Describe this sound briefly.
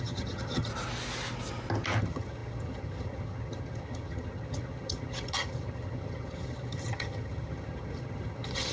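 Paper being handled and scratched at its edge with a small hooked craft tool: soft rubbing and scraping with a few light ticks.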